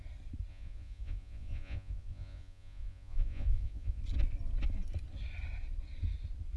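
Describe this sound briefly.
A rock climber breathing hard while climbing.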